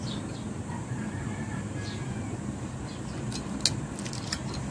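A metal fork clicking and scraping against a ceramic plate while breaking into crispy bacon: a quick cluster of sharp clicks past the middle, the loudest just before four seconds in, over a steady low background rumble.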